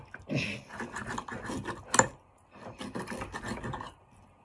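A knife sawing through meat on a plate in rasping strokes, in two runs with a short pause between them. There is one sharp clink of the utensil on the plate about two seconds in.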